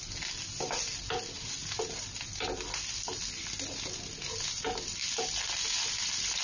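Sliced onion frying in hot oil in a nonstick pan, sizzling steadily. A wooden spatula stirs it, making irregular scrapes and taps against the pan. The sizzle grows louder in the second half.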